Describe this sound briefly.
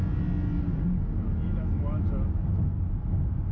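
Lamborghini Huracán LP610-4's V10 engine heard from inside the cabin at high autobahn speed, a steady engine drone over tyre and road noise.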